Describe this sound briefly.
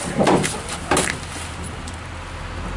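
Sharp metal knocks and clunks from a truck cab door being fitted onto its hinges: a few separate knocks.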